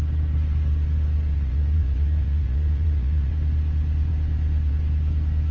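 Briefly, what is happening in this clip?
Lexus GS400's 4.0-litre 1UZ-FE V8 idling steadily just after being started, heard from inside the car.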